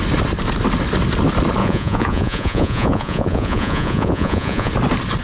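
Santa Cruz Megatower full-suspension mountain bike descending a rocky trail covered in dry leaves: tyres crunching over leaves and stones, with the frame and drivetrain rattling and clicking over the bumps. Near the end, wind on the microphone grows louder as the bike picks up speed.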